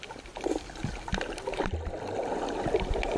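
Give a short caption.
Muffled underwater water movement picked up through a GoPro's waterproof housing, with a few sharp clicks scattered through.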